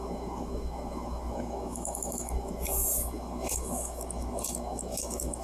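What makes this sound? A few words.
computer keyboard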